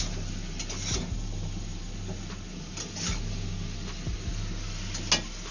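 Vegetables and prawns sizzling steadily as they fry in a metal kadai. A metal spatula stirs them, giving sharp scrapes and clinks against the pan every second or so.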